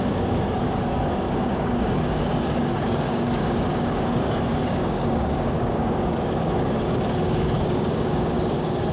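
Loud, steady engine and road noise of a 1950 Ford F1 pickup with its flathead V8 (8BA) running while driving.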